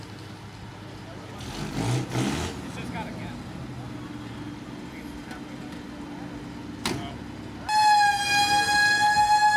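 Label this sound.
siren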